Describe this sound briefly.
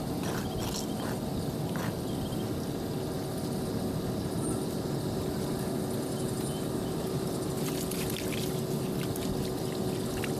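Floodwater draining into a street storm drain, heard as a steady rush of water under a constant engine hum.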